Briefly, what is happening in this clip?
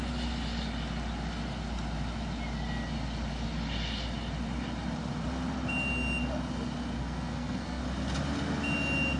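Kubota compact track loader's diesel engine running steadily close by, over the rushing noise of natural gas burning from a ruptured 6-inch line.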